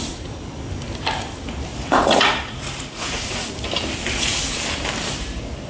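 Large kitchen knife knocking on a wooden chopping board over chopped takla (Cassia tora) leaves, with a louder clatter a little after two seconds in. This is followed by a soft rustle as the chopped leaves are gathered into a metal bowl.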